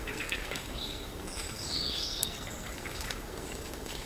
Soundscapes > Nature
Forest. Birds. Rain. Light rain
Forest, Birds, Rain